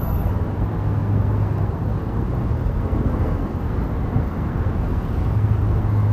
Contención Island Day 14 inner north - Walking to the sounds of Contención Island Day 14 Monday January 18th
High Street St Nicholas Avenue
People come to the machine
to pay for parking
Roofers unload ladders
and climb onto the roof
one appears above the roofline
standing on the flat roof of a loft extension
Two runners go/come
from the terraced houses behind me
A flock of racing pigeons flies overhead
North East England, England, United Kingdom, 18 January 2021